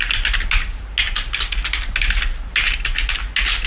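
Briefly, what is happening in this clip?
Typing on a computer keyboard: quick, uneven runs of keystrokes with short pauses between them as a sentence is typed.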